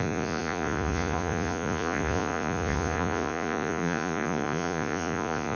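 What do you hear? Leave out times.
Squid stew boiling steadily in a wok, a dense patter of small bubbling pops.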